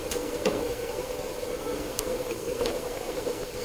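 Steady indoor background hum with a few faint light clicks and taps, as a packaged torpedo level is held against metal to test whether its magnet grips.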